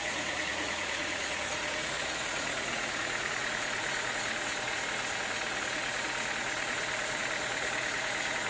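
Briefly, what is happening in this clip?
Band sawmill running, its blade cutting through hard acacia wood with a steady high whine over the constant drone of the mill's drive.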